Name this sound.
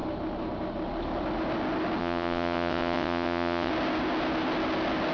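diesel engine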